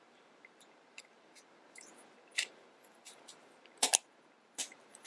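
Plastic Engino construction pieces clicking as they are snapped together by hand: a few sharp, separate clicks, the loudest a quick pair about four seconds in.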